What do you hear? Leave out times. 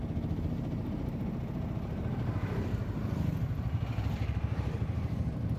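Auto-rickshaw engine running steadily and loudly while driving, heard from inside its open cabin.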